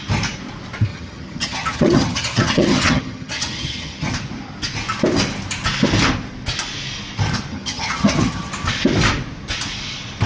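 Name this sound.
packaging machine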